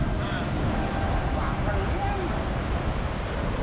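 Sea surf washing over a rocky reef, heard as a steady rushing, with wind buffeting the microphone.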